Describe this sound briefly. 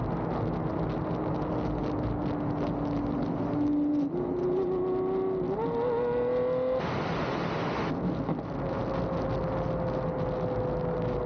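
Car engine and road noise heard while driving. The engine note slowly sinks.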